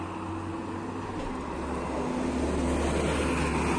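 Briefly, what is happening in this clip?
Mercedes-Benz O405GN2 articulated city bus driving past at close range.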